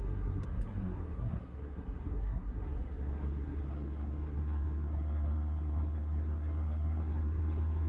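2020 McLaren 720S Spider's 4.0-litre twin-turbo V8 running while the car is driven. The engine note drops and goes briefly quieter about a second in, then settles into a steady low drone.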